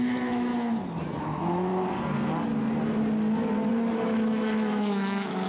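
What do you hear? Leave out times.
Folk-race (jokkis) car engine running hard on a gravel track, held at high revs.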